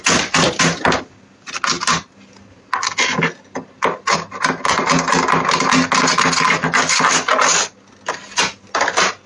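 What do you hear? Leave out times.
Thick freezer frost being scraped off the walls of a chest freezer by hand.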